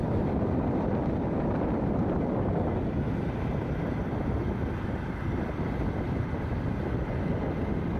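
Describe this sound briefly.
Steady wind buffeting the microphone over the running noise of a moving vehicle on the road, with a faint steady whine.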